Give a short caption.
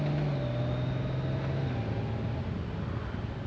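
Honda Gold Wing DCT's flat-six engine running under way, with steady wind rush.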